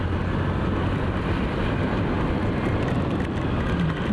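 Steady rush of wind and heavy rain on the camera of a moving Honda Dio scooter, with the scooter's engine and its tyres on the wet road underneath.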